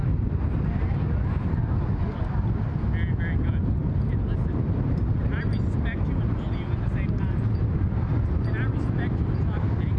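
A steady low rumble of wind on the microphone, with indistinct voices from the gathered crowd rising through it a few times.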